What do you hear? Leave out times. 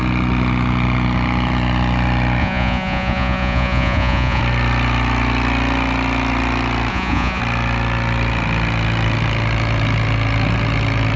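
Garden pulling tractor's engine running hard under load as it drags a weight-transfer sled down a dirt track.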